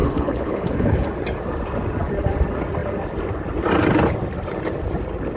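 Wind buffeting the microphone over open water, a steady low rumble of noise, with a short louder rush of noise about three and a half seconds in.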